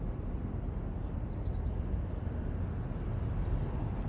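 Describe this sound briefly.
Road traffic noise: a steady low rumble of vehicles.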